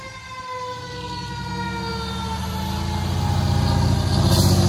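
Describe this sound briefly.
Fire dispatch alert tones: a lower steady tone.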